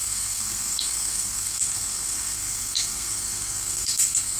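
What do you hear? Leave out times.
Mustard seeds popping in hot oil at the tempering stage.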